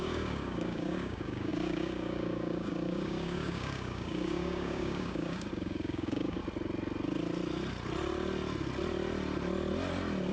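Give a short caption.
Dirt bike engine revving up and down without pause, its pitch rising and falling with the throttle as it is ridden over technical single track.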